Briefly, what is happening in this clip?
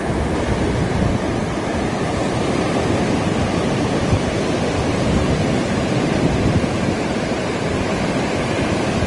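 Ocean surf breaking and washing up a sandy beach, a steady rushing noise, with wind on the microphone.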